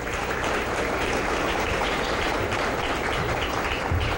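Audience applauding: many hands clapping together, thinning out near the end.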